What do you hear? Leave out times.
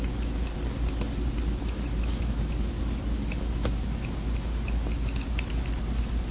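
Flat paintbrush scraping acrylic paint across sketchbook paper and dabbing on a palette plate: scattered dry scratches and small clicks, over a steady low hum.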